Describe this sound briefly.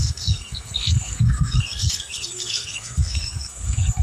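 Wind buffeting the microphone in uneven gusts, with small birds chirping and twittering in the background.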